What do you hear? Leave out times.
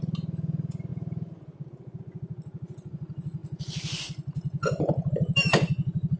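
Small motor scooter engine idling with an even low pulsing.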